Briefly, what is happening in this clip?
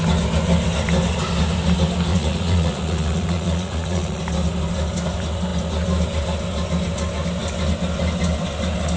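Chevy C10's V8 idling steadily.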